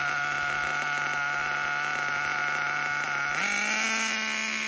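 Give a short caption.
Kyosho KE21 .21 nitro engine in a 1/8-scale buggy running at high revs as the car drives on the road. It holds a steady high pitch for long stretches.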